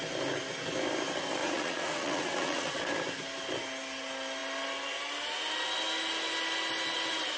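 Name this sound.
hand mixer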